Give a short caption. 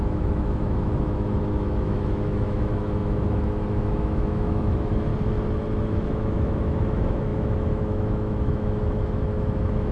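Motorcycle ridden at a steady speed.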